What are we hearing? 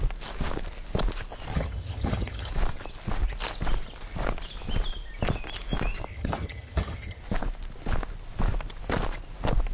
Sound effects > Human sounds and actions
Walking on dirt and a few cobble country side path
Subject : Walking, holding a tripod with a Tascam FR-AV2, Rode NT5 Date YMD : 2025 04 18 Location : Gergueil France. Hardware : Tascam FR-AV2, Rode NT5 WS8 windcover. Weather : Half cloudy half clear. Little to no wind. Processing : Trimmed and Normalized in Audacity.
country-side, dirt, earth, foot-steps, footsteps, FR-AV2, gravel, NT5, path, Rode, Tascam, walking